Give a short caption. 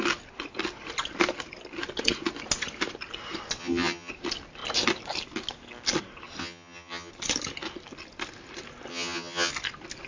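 Close-up crunching and chewing of crispy deep-fried pork belly (bagnet), with dense, irregular crackling bites and wet chewing throughout.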